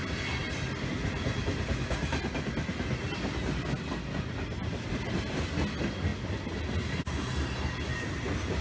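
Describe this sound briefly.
Freight cars (tank cars, a centerbeam lumber car and boxcars) rolling past at close range: a steady, loud rumble and clatter of steel wheels on the rails.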